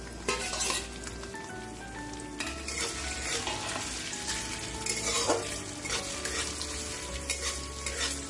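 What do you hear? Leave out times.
Chopped coconut frying in hot oil in a metal kadai, sizzling steadily, while a metal spatula scrapes and stirs it against the pan in repeated short strokes.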